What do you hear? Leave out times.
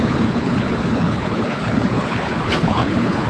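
Wind buffeting the microphone.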